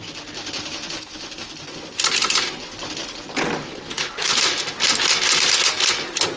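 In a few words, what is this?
typewriter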